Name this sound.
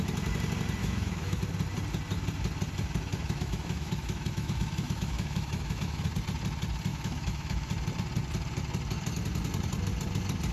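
small engine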